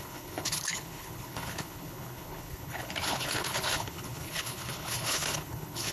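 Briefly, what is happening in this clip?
Water heating in an enamel pot on the stove, with a few light clicks and taps as pieces of dried kelp are dropped in and handled. A steady low hum runs underneath.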